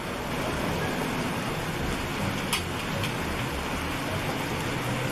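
Thin banana-ketchup sweet and sour sauce sizzling and bubbling in an aluminium wok, a steady hiss. A single sharp click a little under two and a half seconds in.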